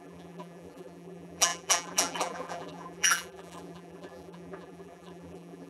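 Metal clinking against cookware: four quick sharp clicks a little under one and a half seconds in, then one ringing clink a second later, over a low steady hum.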